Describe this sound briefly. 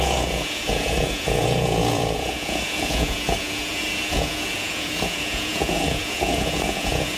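Electric hand mixer running at a steady speed, its motor whining evenly, while the beaters rattle and scrape irregularly against a stainless steel bowl as they cream softened butter and caster sugar.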